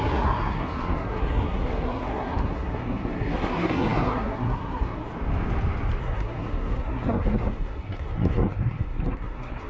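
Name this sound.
riding noise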